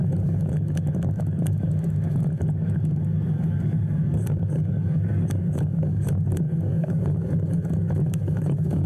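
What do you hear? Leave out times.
Steady low rumble of a motor vehicle driving, with faint scattered clicks and rattles.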